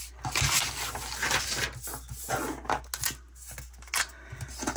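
Paper being handled and a paper sticker peeled from its backing sheet: crisp rustling and light clicks, with one sharper knock about half a second in.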